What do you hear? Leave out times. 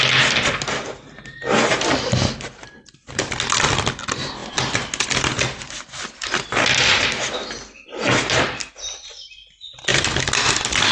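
A deck of oracle cards being shuffled by hand: spells of quick crisp flicking and clicking, separated by short pauses.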